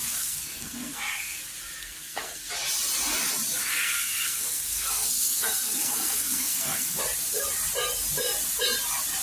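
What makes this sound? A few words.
spray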